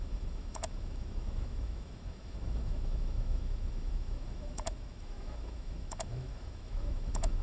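Computer mouse button clicks: four separate sharp clicks, each a quick double tick of press and release, a few seconds apart, over a faint steady low hum.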